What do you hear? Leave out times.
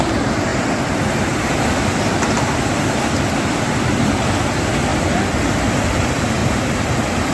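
Whitewater rapids of a fast mountain river rushing over rocks.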